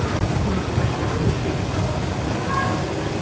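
Steady rushing of water in an outdoor koi pond, an even hiss without breaks.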